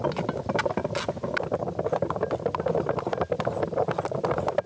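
Traditional stone wet grinders (aattukal), several at once, with cylindrical stone rollers turned round in hollow stone basins to grind wet dragon fruit pulp. The sound is a steady grinding of stone on stone through the pulp, with frequent small knocks and clicks.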